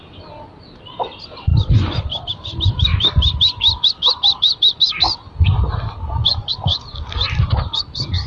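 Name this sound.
bird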